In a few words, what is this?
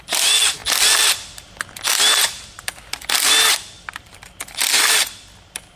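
cordless drill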